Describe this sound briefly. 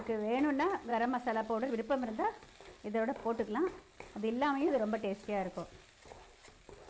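A wooden spatula stirring and scraping a thick green paste of ground coconut, coriander and green chilli as it fries in a nonstick pan, with a light sizzle. The scraping comes in bursts of squeaky strokes with short pauses between them.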